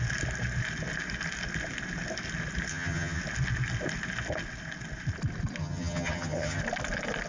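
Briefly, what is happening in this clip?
Underwater coral-reef ambience: a dense, steady crackle of many tiny clicks, like rain, over a hiss.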